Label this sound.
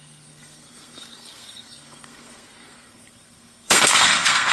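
rifle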